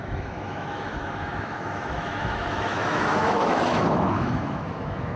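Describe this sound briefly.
A vehicle passing by.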